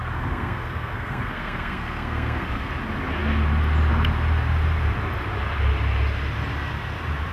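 Outdoor background noise: a steady hiss with a low rumble that swells about three seconds in and eases after about six seconds.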